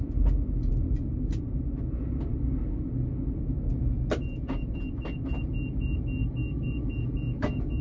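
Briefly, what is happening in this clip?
Helsinki tram running along its line: a steady low rumble with scattered sharp clicks and knocks.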